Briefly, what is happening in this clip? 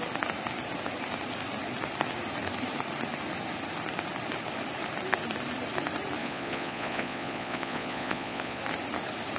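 Floodwater running across a road.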